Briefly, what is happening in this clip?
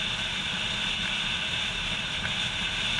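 Motorcycle riding at road speed, heard from the bike itself: a steady mix of engine running and wind rushing over the microphone.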